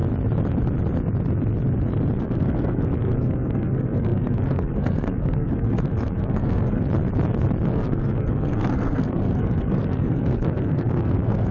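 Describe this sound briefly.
Heavy wind rushing over the microphone of a camera mounted on a moving motorbike, with the engine's steady low drone underneath.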